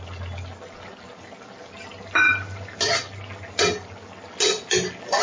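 Metal spoon stirring curry in a steel kadai, clinking sharply against the pan about six times, starting a little over two seconds in.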